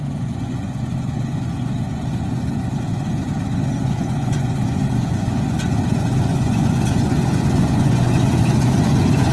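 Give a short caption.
New Holland 8070 combine harvester running while cutting standing grain: a steady low diesel hum under the dense noise of its header and threshing machinery.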